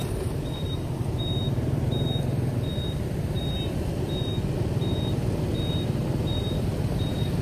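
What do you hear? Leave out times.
Car running steadily with a low road rumble.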